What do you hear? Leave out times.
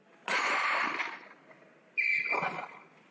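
Badminton rally.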